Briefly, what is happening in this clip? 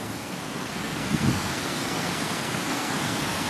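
Waterfall rushing: a steady, dense hiss of falling water with great force.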